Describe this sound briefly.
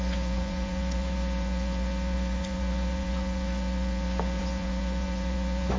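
Steady electrical mains hum on the meeting-room audio feed.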